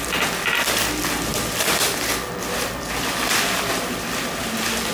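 Plastic bubble wrap crinkling and rustling as it is pulled open by hand and slid off a small boxed mouse, with irregular sharp crackles.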